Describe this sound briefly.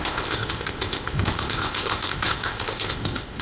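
Typing on a computer keyboard.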